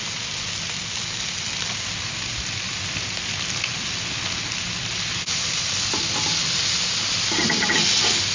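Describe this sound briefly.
Marinated barbecue chicken sizzling on the metal grates of a grill, a steady crackling hiss.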